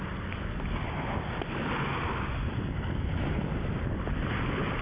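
Wind buffeting the microphone over the wash of surf, a loud, steady rumble and hiss.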